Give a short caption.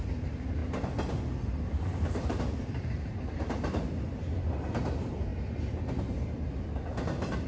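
Railroad cars rolling along the track.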